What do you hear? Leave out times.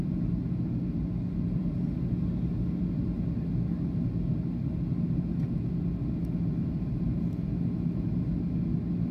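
Cabin noise inside a Boeing 737-800 on approach: the steady low rush of its CFM56-7B engines and the airflow past the fuselage.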